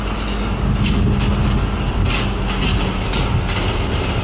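Sri Lanka Railways Class S12 diesel multiple unit rolling past: the power car's diesel engine hums steadily, with a few sharp clicks of wheels going over rail joints.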